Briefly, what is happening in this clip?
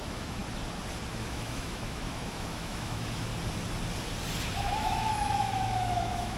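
Steady city street traffic noise with a constant low hum.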